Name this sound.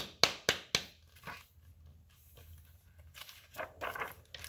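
hand clap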